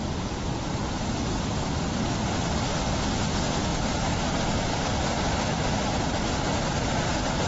Mons, Belgium - Wind in the trees
A strong wind is blowing in the poplar trees. Weather is not very good, would it be a good time to hear a simple wind in the trees ?
21 October, 16:25